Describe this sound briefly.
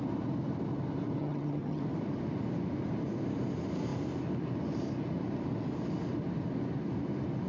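Steady low cabin drone inside a Boeing 737-800 in flight, the CFM56-7B turbofans and the airflow over the fuselage heard together from a window seat over the wing. A few faint ticks sound through it.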